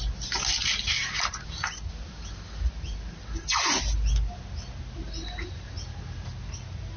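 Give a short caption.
Paper and vellum being handled on a craft mat.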